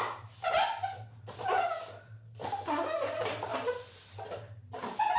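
Paper cups being slid and shuffled across a tiled floor, about four scraping strokes of a second or so each. A steady low hum runs underneath.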